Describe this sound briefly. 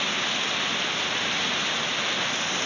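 Heavy tropical downpour: a loud, steady, even hiss of rain.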